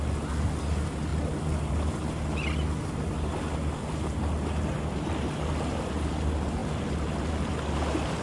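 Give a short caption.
Boat engines running with a steady low hum, with water churning around the hulls.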